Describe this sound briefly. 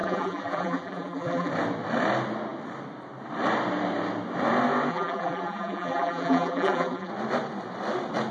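Monster truck engine revving hard, heard from the stadium stands.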